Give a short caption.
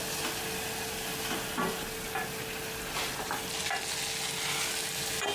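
Wooden spoon stirring and scraping a stainless steel saucepan of thick cooked-down chocolate and butter mixture, with several short sharp knocks and scrapes of the spoon against the pot over a steady sizzling hiss.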